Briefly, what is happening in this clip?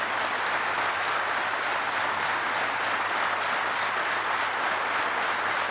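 A large assembly of parliamentarians applauding in a long standing ovation: dense, steady clapping held at an even level throughout.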